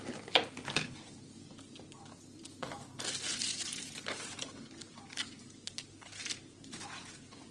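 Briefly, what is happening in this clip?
Clear plastic wrap and a plastic food tray crinkling and rustling as they are handled and pulled at.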